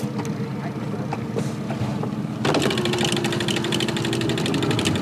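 Small outboard motor on an aluminium skiff running steadily at trolling speed, a low hum. About two and a half seconds in the sound changes abruptly to a brighter running with a steady tone and fast ticking over it.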